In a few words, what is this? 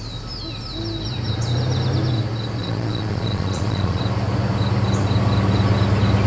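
car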